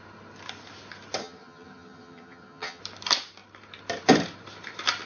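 A small cardboard box being opened and a nail polish bottle handled: a string of sharp clicks and taps, the loudest about two-thirds of the way through.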